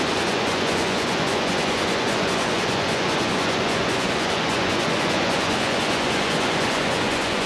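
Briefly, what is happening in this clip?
Steady rush of Roaring Meg Falls, water cascading down smooth granite slabs.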